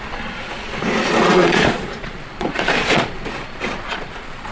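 Plastic rear cover of an old Sharp CRT television being pulled off its cabinet: rubbing and scraping, then a quick run of sharp clicks and knocks about three seconds in.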